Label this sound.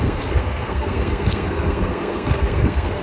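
scissors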